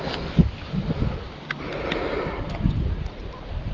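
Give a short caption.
Wind buffeting the microphone as an uneven low rumble, with a few short, sharp clicks scattered through.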